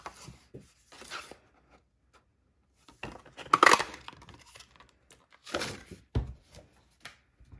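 A handheld craft punch pressed through cardstock, cutting out a shaped sentiment label with one short, sharp crunch about three and a half seconds in. A low thump follows a couple of seconds later, with light paper-handling noises around it.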